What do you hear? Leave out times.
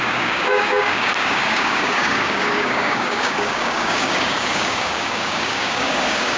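Road traffic on wet, slushy pavement.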